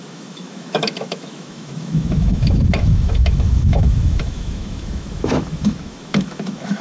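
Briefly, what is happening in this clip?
Irregular metal clicks and clinks of a wrench working the brake line fittings on a car's brake master cylinder.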